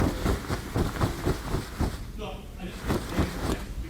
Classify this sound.
Sound effects > Animals